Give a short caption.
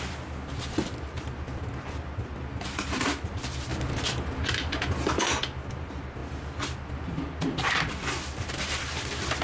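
Irregular clicks, knocks and plastic rustles of a stand mixer being handled: its steel bowl, whisk and tilting head moved and fitted, and its plastic wrapping crinkled. A steady low hum runs underneath.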